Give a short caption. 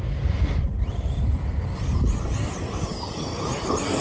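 Arrma Fireteam 6S brushless RC car driving at speed across a gravelly parking lot and grass, its electric motor whining and its tyres rolling over the gravel.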